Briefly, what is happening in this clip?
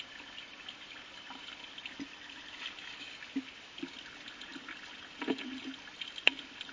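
Water trickling in a garden pond.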